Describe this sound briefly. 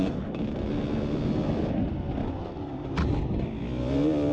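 Enduro dirt bike engine heard up close from the rider's own bike as it is ridden over a rough woodland trail, the revs rising and falling over and over with the throttle. A few sharp knocks from the trail break in along the way.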